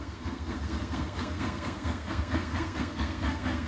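Steam locomotive chuffing in a fast, even rhythm of about five beats a second, swelling up over the first half second and then holding steady.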